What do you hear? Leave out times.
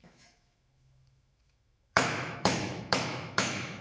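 A hatchet chopping bundles of tow fibre against a wooden chopping stump, cutting it short for fresco plaster.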